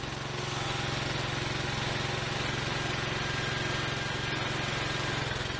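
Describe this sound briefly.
Small forklift's engine running steadily as the forklift creeps slowly forward, with a steady whine above the engine note.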